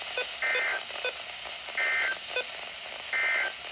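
Midland NOAA weather radio sending the EAS end-of-message data signal: three short bursts of warbling two-tone data, about 1.4 s apart, marking the end of the severe thunderstorm warning broadcast. Under them runs a steady hiss of radio static, with a few sharp clicks between the bursts.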